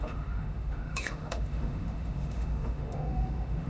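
Metal ladle clinking and scraping against the cooking pot and clay serving plate as chicken curry is ladled out, with two sharp clinks a little over a second in. A steady low hum runs underneath.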